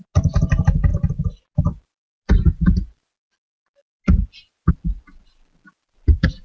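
Computer keyboard typing: quick runs of keystroke clicks in short bursts with pauses between them, the first run the longest.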